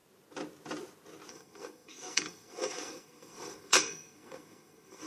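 Plastic parts of a Pie Face game being handled and set up: scattered knocks and rustling, with one sharp click about three and a half seconds in that is the loudest sound.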